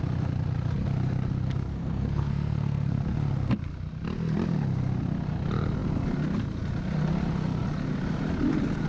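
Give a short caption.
Dirt bike engine running up close while being ridden, its pitch rising and falling with the throttle.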